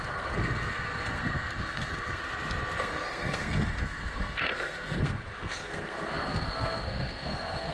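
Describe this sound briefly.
Boat engine running steadily, with wind buffeting the microphone and a few short knocks from handling gear on the boat.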